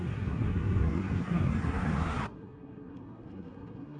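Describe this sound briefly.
A car approaching on a wet road, its tyre hiss and engine growing louder.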